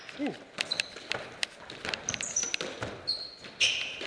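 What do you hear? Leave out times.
Squash rally: the ball strikes rackets and the court walls in a quick run of sharp cracks, with short high squeaks from shoes on the wooden floor.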